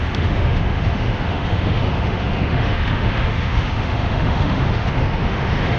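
Steady wind rumble on a GoPro Hero 7 Silver's microphone from riding a bicycle at about 16 mph, with the hiss of the tyres rolling on a paved path.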